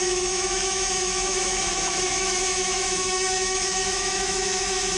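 DJI Spark quadcopter flying, its motors and propellers humming at a steady pitch with several tones at once.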